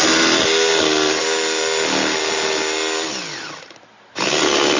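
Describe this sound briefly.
Electric drill boring a starter hole through a pine board, in short cut-up bursts.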